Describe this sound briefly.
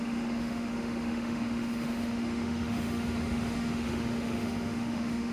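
A steady machine hum at one low pitch, unchanging throughout, over faint background noise.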